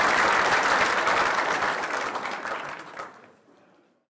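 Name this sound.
applause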